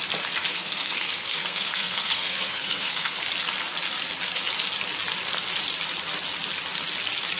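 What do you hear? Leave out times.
Whole prawns coated in masala and corn flour deep-frying in hot oil: a steady sizzle with dense fine crackling.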